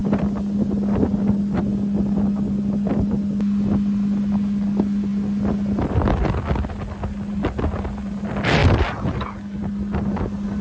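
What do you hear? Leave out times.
Pontoon boat's motor running at a steady cruising hum, with wind buffeting the microphone.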